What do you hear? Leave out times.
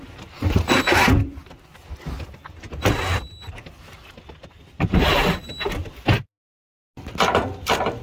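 Cordless DeWalt impact driver running in several short bursts, spinning nuts onto the fan motor's mounting studs on a condenser fan grille.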